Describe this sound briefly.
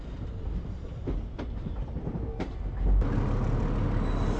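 Express train running, heard from the open door of an ICF sleeper coach.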